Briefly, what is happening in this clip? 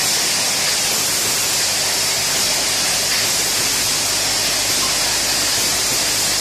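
Steady, loud hiss of a running bottle conveyor and filling line, even throughout with no distinct knocks or clicks.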